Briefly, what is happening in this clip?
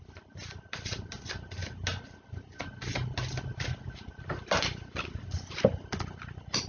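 A deck of tarot cards shuffled by hand: rapid, irregular clicks and slaps of cards against each other.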